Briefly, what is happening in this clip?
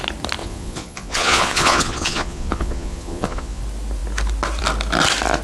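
Brown paper takeaway bag rustling and crinkling, with cardboard food boxes and a juice carton handled and set down on a foil-covered tabletop: many sharp taps and clicks between spells of rustling.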